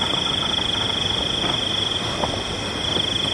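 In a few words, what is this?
cricket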